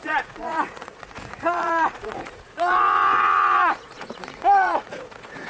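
Wordless human shouts and yells: several short rising-and-falling yells, and one long held yell about two and a half seconds in, the loudest sound.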